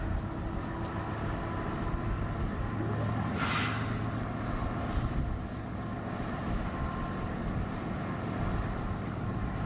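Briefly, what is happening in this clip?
BNSF diesel freight train running by: a steady heavy rumble of locomotives and rolling cars.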